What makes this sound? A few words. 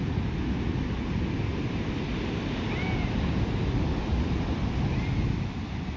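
ocean waves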